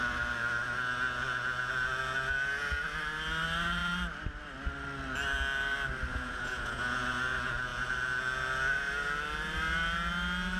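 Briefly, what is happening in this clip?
Kart engine heard from on board at racing speed.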